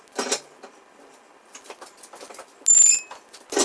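A small metal object, such as a tool, strikes the concrete floor about three seconds in with a sharp clink and a brief, high ring. It sits between two softer scuffs of handling on the floor.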